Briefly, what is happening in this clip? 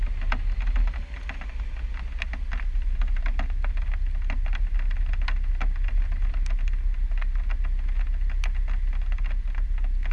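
Raindrops tapping irregularly and densely on a rear-mounted car camera, over a steady low rumble from the car.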